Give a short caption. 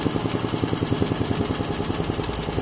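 Sewing machine running fast in free-motion embroidery, a steady rapid stitching.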